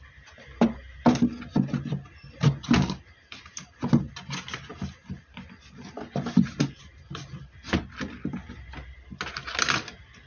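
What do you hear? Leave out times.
Scattered knocks, clicks and clatter of a subwoofer amplifier board with its aluminium heat sink and the wooden cabinet panels being handled and fitted back together.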